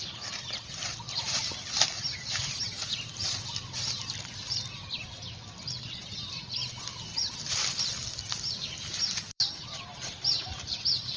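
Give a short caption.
Mango-tree leaves and twigs rustling and snapping, with birds chirping in short bursts.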